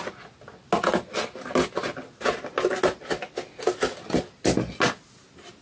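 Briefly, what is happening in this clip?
Scissors cutting out a paper template.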